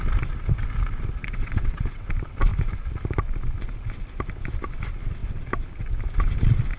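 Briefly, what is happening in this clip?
Mountain bike riding along a dirt singletrack: tyres rolling on the trail and the bike rattling, with frequent knocks and clicks as it goes over bumps.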